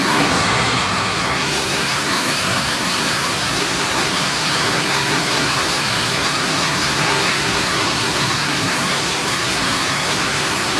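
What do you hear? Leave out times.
Sawmill machinery running steadily: a constant low hum under a broad, even hiss.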